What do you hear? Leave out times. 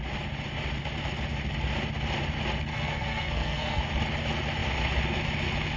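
Motorcycle cruising at a steady speed: its engine running evenly under a steady rush of wind and road noise.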